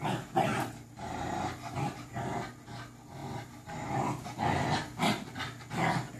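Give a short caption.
American Bully puppy growling and panting in play while tugging on a toy, in short irregular bursts.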